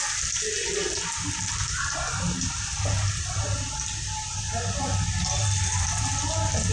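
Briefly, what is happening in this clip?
Mushroom pakodas deep-frying in hot oil in a kadai: a steady sizzle full of fine crackles, over a low hum.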